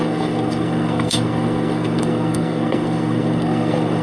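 Raw butternut squash slices being laid by hand into an aluminium foil pan: a few light ticks and one sharp click about a second in, over a steady hum.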